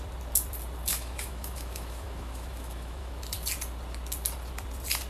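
Small kitchen knife scraping and peeling garlic cloves by hand: irregular short, dry scratches and clicks, over a steady low hum.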